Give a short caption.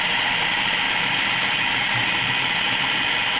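Centre lathe running with a steady, even machine noise as its cutting tool turns down a metal bar, reducing its diameter.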